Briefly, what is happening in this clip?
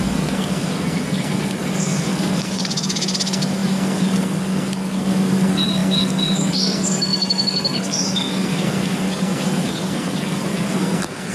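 Steady rain falling on leafy foliage.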